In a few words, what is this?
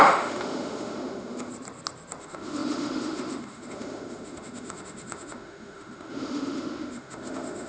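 sanding and pencil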